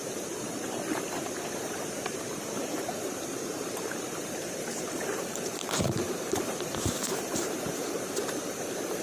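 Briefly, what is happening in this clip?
Steady rush of flowing stream water.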